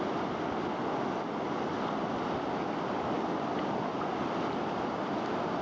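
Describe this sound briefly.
Steady rushing roar of a whitewater rapid, water pouring over a river wave and hole.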